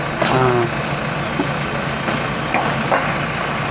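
Diesel engine of a backhoe loader running steadily, with a few light clicks about three seconds in.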